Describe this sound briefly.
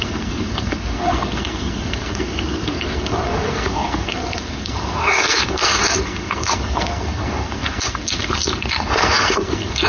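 Close-up eating sounds of a person chewing instant noodle soup and fried tofu, with wet mouth noises and occasional short clicks.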